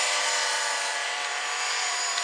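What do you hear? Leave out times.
Electric 450-size RC helicopter flying overhead: a steady whine from its motor and rotors, the pitch drifting up and down as it manoeuvres.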